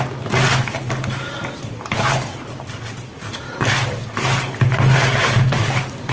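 Sliced raw potatoes and onion, coated in oil and seasoning, being tossed by hand in a plastic bowl: wet rustling and slapping of the slices in irregular bursts.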